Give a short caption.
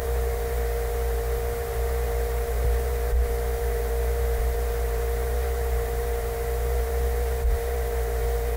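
Steady electrical hum made of several fixed tones.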